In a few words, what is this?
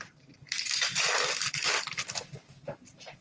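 card pack wrapper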